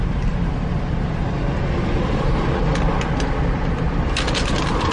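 Steady low rumble of a car heard from inside the cabin, with a paper bag crinkling briefly near the end.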